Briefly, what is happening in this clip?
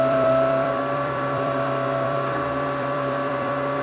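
Case 580C backhoe's engine running steadily, heard from the cab.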